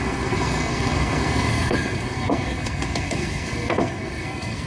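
Steady street traffic rumble, with a handful of short sharp knocks, two of them close together about four seconds in.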